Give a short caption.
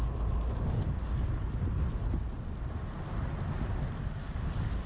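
Steady low rumble of road and traffic noise heard from a moving vehicle.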